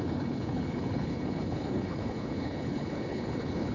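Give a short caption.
Metroboard electric skateboard running fast on rough asphalt: a steady roar of wheels and rushing air.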